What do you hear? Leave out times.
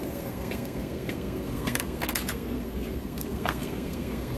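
A plastic fork clicking and scraping in a clear plastic salad bowl, with crunchy bites and chewing, over a steady low background rumble. The clicks are scattered.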